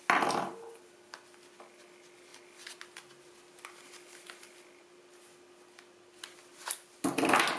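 Pocket gear (a flashlight and a leather wallet) being handled on a wooden table: scattered small clicks and knocks, with two louder rubbing noises, one just after the start and one near the end, over a faint steady hum.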